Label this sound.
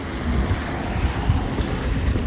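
outdoor ambience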